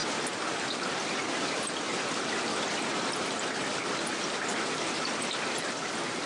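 Rain falling on a wet surface and puddles: a steady hiss with many scattered, sharp drop ticks.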